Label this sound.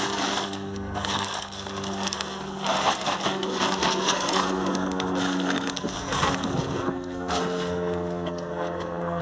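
plastic tarp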